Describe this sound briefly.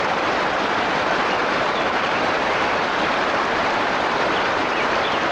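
Mountain creek flowing: a steady, even rush of running water.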